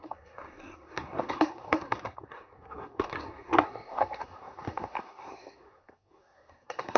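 Plastic blister packaging being handled and cut with scissors to free a toy figure: crinkling and rustling with many irregular sharp clicks, a short pause about five and a half seconds in, then louder rustling near the end.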